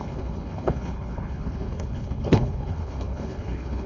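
A 2017 Honda CR-V's rear passenger door unlatching and opening: one sharp click about two and a half seconds in, with a fainter click about a second in, over a steady low rumble.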